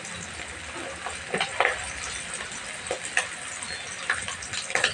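Chicken pieces deep-frying in a wok of hot oil: a steady sizzle with sharp crackles and pops now and then.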